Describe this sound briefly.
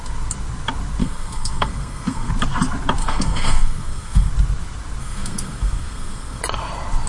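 Computer mouse clicking at an irregular pace while placing and selecting curve points in 3D software, over a low background hum.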